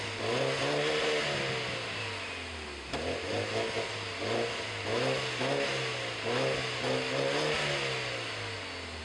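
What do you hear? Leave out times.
BMW 528 (F10) revved at standstill through its rebuilt exhaust, split to outlets on both sides of the rear bumper. The engine is blipped up and back down again and again, with some longer revs and several quick blips in a row later.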